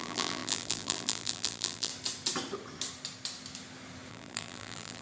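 A metal spoon clicking quickly against the wires of a stand mixer's whisk attachment and its steel bowl while scraping off mashed potatoes, about five clicks a second for some three seconds, then one more click later. A low steady hum sits underneath.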